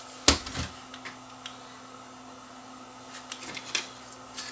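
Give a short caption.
Small camcorder parts and tools being handled during reassembly: scattered clicks and knocks of plastic pieces, with a few sharper knocks and one brief squeak, over a steady low hum.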